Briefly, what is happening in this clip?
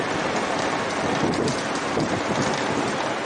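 Strong wind at the top of a tall tower buffeting the microphone: a steady loud rush broken by frequent, irregular low thumps of gusts.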